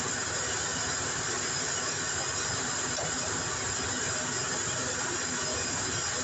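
Steady hiss of background noise, with one sharp plastic click about three seconds in as the mesh air filter of a split-AC indoor unit is pressed into its slot.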